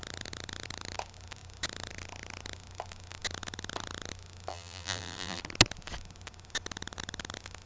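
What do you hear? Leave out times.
Foil trading-card packs being handled and shuffled by hand, the wrappers crinkling and scraping against each other in irregular bursts with a few sharp clicks, over a steady low hum.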